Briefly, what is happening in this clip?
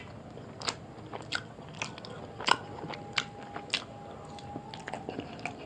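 Close-miked chewing and mouth sounds of a person eating roti and chicken curry by hand.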